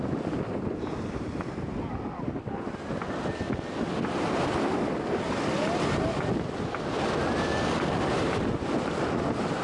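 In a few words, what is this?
wind and water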